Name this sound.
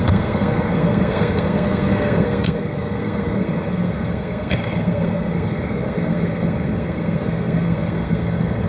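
car keys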